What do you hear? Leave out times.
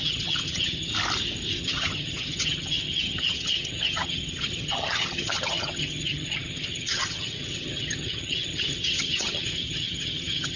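Hands sloshing and squelching through shallow muddy water, with irregular small splashes, over a steady high pulsing chirr.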